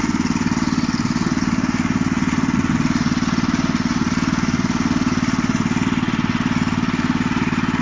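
Small air-cooled single-cylinder petrol engine of a Veles walk-behind tractor running steadily at a constant speed while towing a trailer, with an even, unchanging firing rhythm.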